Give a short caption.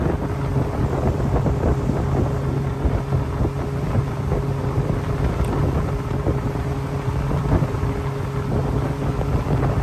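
Speedboat's outboard motor running steadily at speed, a constant drone mixed with rushing water and wind buffeting the microphone.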